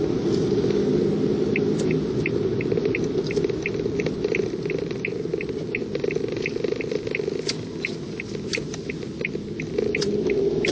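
A car's turn-signal indicator clicking steadily, about three clicks a second, as the car takes a turn at a junction, over the steady hum of the car's engine and tyres inside the cabin. The clicking starts about one and a half seconds in, and the engine and road noise drop while the car slows for the corner, then pick up again near the end.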